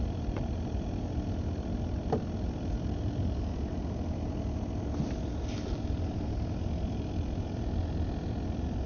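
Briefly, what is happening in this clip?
A steady low engine drone with a few faint ticks.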